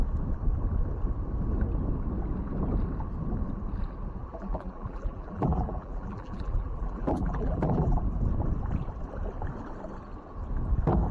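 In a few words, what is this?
river water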